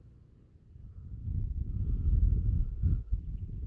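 Wind buffeting the camera microphone: a low rumble that builds from about a second in.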